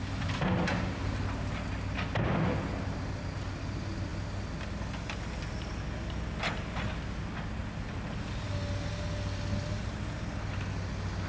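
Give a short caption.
Diesel engines of crawler excavators and tipper trucks running steadily with a low hum.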